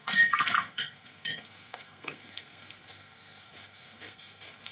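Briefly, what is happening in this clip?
Scattered light clicks and taps.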